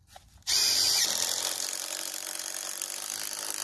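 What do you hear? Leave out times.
Cordless drill driving a long structural wood screw into a pressure-treated 4x4 timber beam.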